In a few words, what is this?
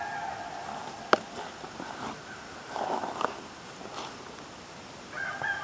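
animal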